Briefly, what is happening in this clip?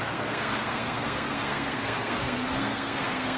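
Fast mountain river rushing over a stony bed and rapids, a steady water noise.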